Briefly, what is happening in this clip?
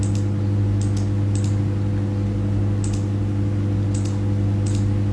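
Computer mouse clicking while a part is placed in a schematic program.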